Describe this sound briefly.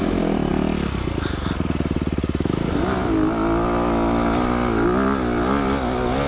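Dirt bike engine heard from the rider's seat, its pitch rising and falling again and again as the throttle is worked over rough trail, with scattered knocks from the bike over rocks.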